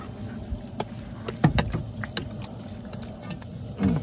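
A spoon scraping and clinking against a stainless steel bowl as minced raw fish is mixed: a scatter of short, sharp clicks and knocks, with the loudest near the end.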